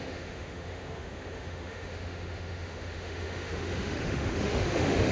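Ocean surf washing onto the beach, with wind rumbling on the microphone; the wash swells louder over the last couple of seconds.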